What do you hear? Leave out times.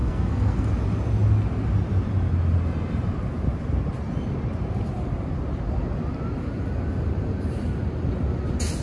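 Downtown street traffic.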